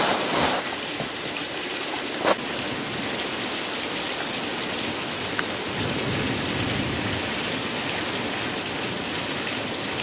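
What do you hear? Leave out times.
Steady hiss of rain falling during a thunderstorm.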